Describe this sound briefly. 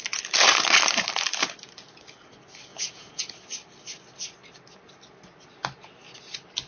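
Foil wrappers of trading-card packs being torn open and crinkled, in three long bouts. Light clicks of cards being handled fall between them.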